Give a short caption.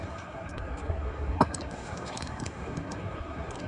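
Plastic food wrapper being crinkled and torn open by hand.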